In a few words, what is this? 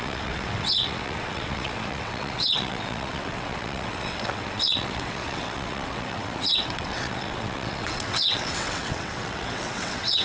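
dog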